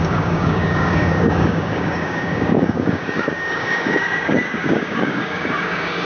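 EMD SD40-2 and SD40-3 diesel locomotives pulling out slowly under power, their 16-cylinder engines droning with a high whine that slowly rises in pitch as they rev up. Several sharp knocks sound in the middle.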